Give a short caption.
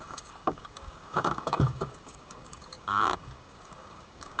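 Metallic clinks and rattles of a freshly landed bass being handled and unhooked. Scattered sharp clicks and short clatters.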